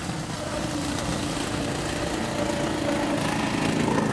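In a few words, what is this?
engine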